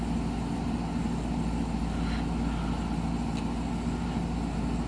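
Steady low room hum, like a fan or air-conditioning drone, with a faint soft slide of trading cards being moved in the hand about two seconds in.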